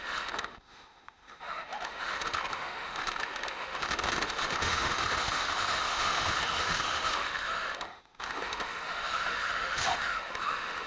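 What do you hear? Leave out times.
Electric RC off-road car's motor and drivetrain running, with chassis rattle over rough forest ground, heard through the car's onboard camera.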